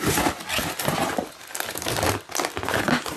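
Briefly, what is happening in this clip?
Cardboard mailer box being opened by hand.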